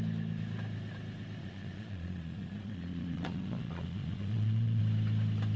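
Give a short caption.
Infiniti G35's V6 idling as the car creeps back and forth and stops on the brakes, with the engine note shifting under load. Several sharp metallic clicks come from the front suspension as the brakes bite: the sign of worn compression arm bushings.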